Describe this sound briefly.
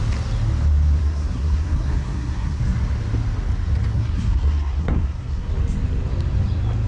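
Low, gusting wind rumble on the camera microphone during an outdoor street walk.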